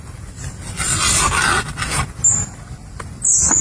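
Rustling and scraping of banana leaves being cut off and stuffed into a woven plastic sack, with a louder rustle about three and a half seconds in.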